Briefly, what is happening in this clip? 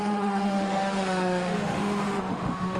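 Several folkrace cars racing on a dirt track, their engines revving hard, pitch rising and falling as the drivers accelerate and lift, over a steady low hum.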